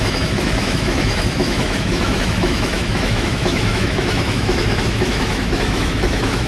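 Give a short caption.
Loaded open-top coal wagons of a freight train running past without a break: a steady, loud noise of wagon wheels on the rails.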